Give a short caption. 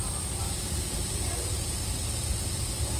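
Prusa i3 3D printer's cooling fans running with a steady whir and hiss, a thin high whine over a low hum.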